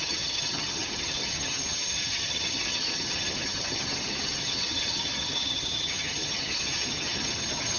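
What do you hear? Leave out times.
Passenger carriages of a steam-hauled train rolling on the rails with a steady rumble.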